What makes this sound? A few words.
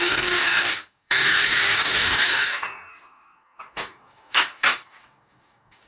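circular saw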